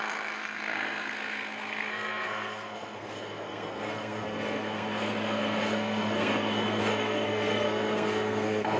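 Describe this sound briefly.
Combination wood planer-thicknesser running with a steady motor hum and a loud rushing cutting noise, as a wooden board is fed through its cutter head.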